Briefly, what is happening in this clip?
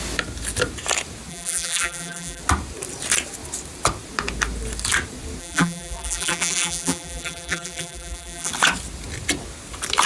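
Soft slime cubes being pried out of a clear plastic compartment case.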